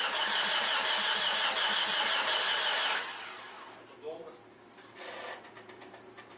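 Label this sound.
starter motor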